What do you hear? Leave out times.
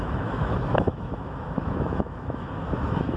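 Steady road and wind noise from a moving car, with scattered light clicks.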